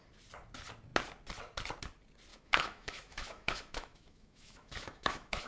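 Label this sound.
taps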